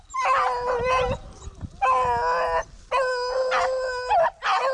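Small scent hounds baying in drawn-out, howling calls, four in a row: hounds giving tongue while they hunt rabbits in cover.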